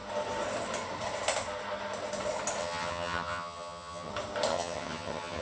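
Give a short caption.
Electric hand mixer running steadily, its beaters working dough in a stainless steel bowl, with sharp knocks now and then as the beaters strike the bowl.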